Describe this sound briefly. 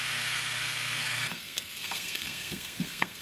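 Onion and zucchini strips sizzling as they are stir-fried in a frying pan, with a wooden spoon tapping and scraping against the pan now and then.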